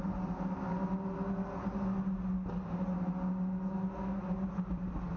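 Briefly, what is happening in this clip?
Lamborghini Gallardo's V10 engine and exhaust heard from inside the cabin, running at a steady cruising note with small rises and dips in pitch.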